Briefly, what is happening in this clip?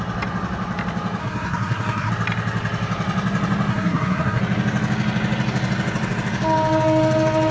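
An engine running steadily at idle, a low hum with a fast even throb.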